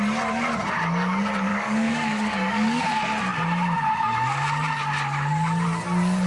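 Nissan Skyline R32 GTS-t's turbocharged straight-six held at high revs during a burnout, its pitch rising and falling again and again, over a steady squeal of spinning tyres.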